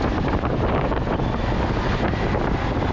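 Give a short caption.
Wind rushing over the microphone and road noise from a moving auto-rickshaw, a steady heavy rumble and hiss.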